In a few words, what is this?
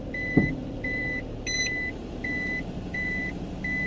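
car engine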